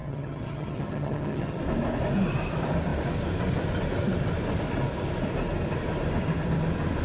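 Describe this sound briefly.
Freight train of open-top hopper cars rolling steadily past close by, steel wheels running on the rails.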